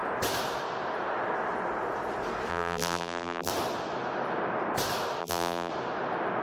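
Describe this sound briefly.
Pistol shots from a Polymer80-frame Glock-pattern handgun fired with a 3D-printed magazine: about a dozen single shots at uneven intervals, a few in quick pairs, each ringing off the walls of an indoor range lane.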